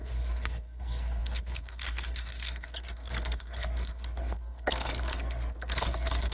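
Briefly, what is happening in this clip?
Foil wrapper of a Panini Prizm trading card pack being pulled open: a few light handling clicks.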